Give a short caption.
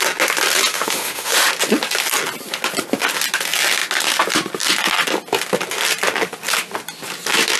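Latex twisting balloons being handled and twisted into bubbles, the inflated rubber rubbing against itself and the hands in a dense, irregular run of short scratchy squeaks and crinkles.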